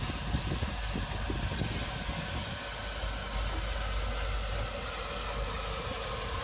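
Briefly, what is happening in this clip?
Steam locomotive 34052 'Lord Dowding', a rebuilt Bulleid Light Pacific, running slowly past at close range with a steady hiss of steam, growing louder as it comes alongside.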